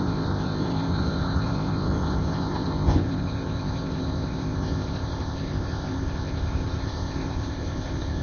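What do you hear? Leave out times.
Heavy diesel engine of earthmoving machinery running steadily.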